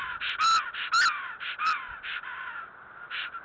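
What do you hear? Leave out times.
Black stork calling loudly.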